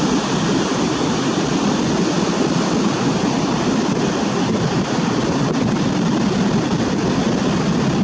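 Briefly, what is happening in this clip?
Ocean surf breaking on a beach: a steady, unbroken roar of waves.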